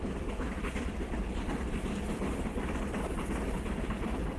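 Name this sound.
steam train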